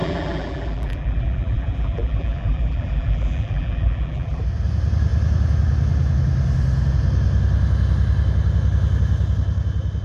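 Towboat's diesel engines running with a deep, steady rumble and a fast, even throb, growing louder about halfway through as it passes, then fading away near the end.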